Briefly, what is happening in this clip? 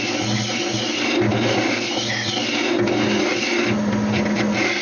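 Wood lathe running with a hand-held turning tool scraping and cutting inside the spinning cup of a green arbutus goblet, a steady motor hum under the rasping of the tool on the wood.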